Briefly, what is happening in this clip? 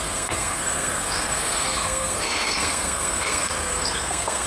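Insects chirping at dusk.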